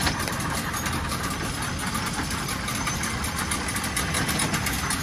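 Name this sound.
outboard motor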